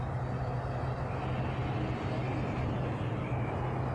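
A steady, low engine drone over outdoor background noise, holding an even level throughout.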